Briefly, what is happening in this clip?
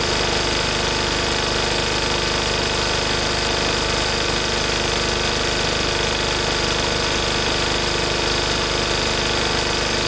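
Lister Petter AD1 single-cylinder air-cooled diesel engine driving a 5 kVA generator, running steadily at its governed 3000 rpm with an even, unchanging note.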